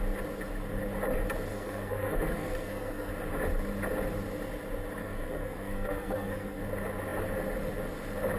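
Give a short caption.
Motor of an inflatable (RIB-style) committee boat running steadily under way through choppy water.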